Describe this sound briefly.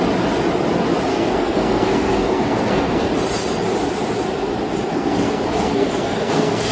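R46 subway train moving along the platform in an underground station.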